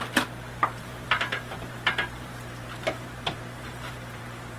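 Metal tongs clicking and tapping against the air-fryer grill pan as chicken wings are picked out: a handful of light, irregular clicks.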